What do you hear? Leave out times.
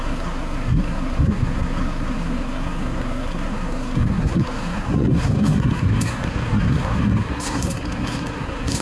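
Fiat Ducato's 3.0-litre diesel engine idling steadily.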